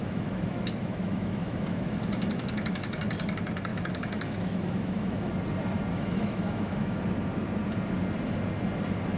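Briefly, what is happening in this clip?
A steady low hum throughout.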